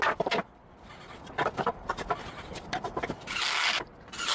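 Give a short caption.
2x4 lumber boards being handled on a concrete floor: a run of sharp wooden knocks and clacks.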